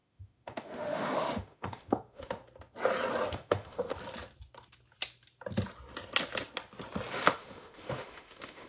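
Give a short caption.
Cardboard trading-card box being torn open, with its wrapping and foil card packs crinkling and rustling as they are handled and pulled out: irregular tearing and crinkling with sharp little clicks and taps.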